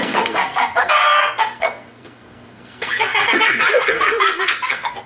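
Rooster calling: a run of calls for about two seconds, a short pause, then another long run of calls.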